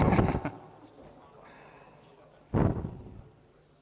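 Two loud knocks close to the microphone, the first a quick cluster of bangs, the second about three seconds in, dying away quickly.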